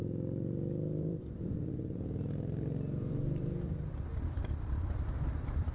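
Big V-twin motorcycle engines: first a steady engine note as one bike rides along, then, from about a second in, a lower, uneven rumble of another big V-twin running at low revs.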